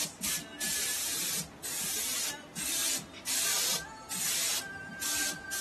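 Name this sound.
compressed air can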